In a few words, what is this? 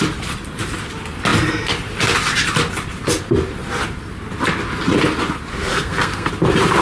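pea pods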